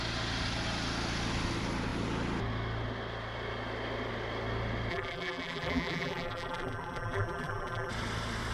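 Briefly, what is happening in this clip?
Small Honda gasoline engine on a horse-drawn forecart running steadily, driving a hay tedder.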